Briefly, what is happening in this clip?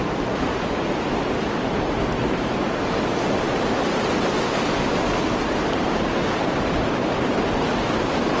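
Ocean surf breaking and rushing, with wind buffeting the microphone.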